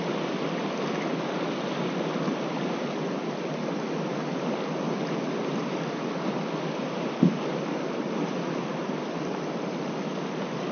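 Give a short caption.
Fast-flowing river water rushing steadily past rocks.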